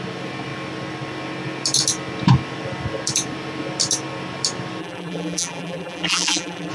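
Sparse, quiet computer mouse and keyboard clicks, one or two at a time. There is a soft thump about two and a half seconds in and a louder close pair of clicks about six seconds in.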